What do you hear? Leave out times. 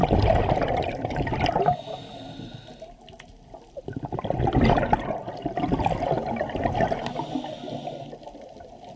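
Scuba diver breathing through a regulator underwater.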